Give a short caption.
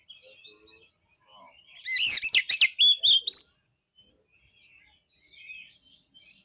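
Oriental magpie-robin (kacer) singing vigorously.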